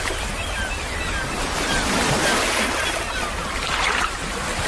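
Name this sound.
ocean waves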